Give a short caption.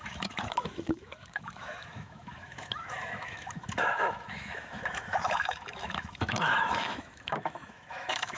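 Sea water splashing and sloshing irregularly against a camera held at the surface, with sharp crackles as the microphone dips in and out of the waves.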